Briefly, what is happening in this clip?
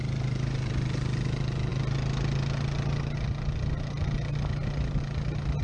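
Four-wheeler ATV engine running at a steady low pace while it tows a dirt bike on a strap, heard from the towed bike with a constant low drone over rough trail noise.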